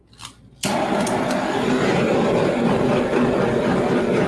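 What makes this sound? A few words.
torch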